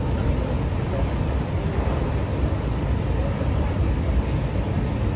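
The Rhine Falls and the churning river below them rushing steadily: a deep, even wash of water noise with no breaks.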